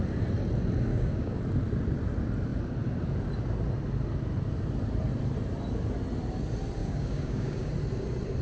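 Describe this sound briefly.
City traffic and road noise from a ride through town streets: a steady rumble of engines and tyres.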